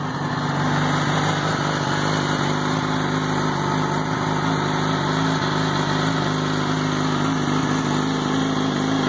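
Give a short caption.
Yamaha R6 inline-four sport bike with an M4 mid-pipe/Y-pipe exhaust starting up: a few clicks.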